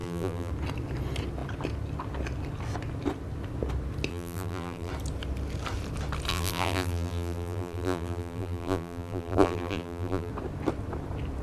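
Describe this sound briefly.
Close-up chewing and crunching of a KFC Double Down's crispy fried chicken fillets, with irregular crisp crunches throughout.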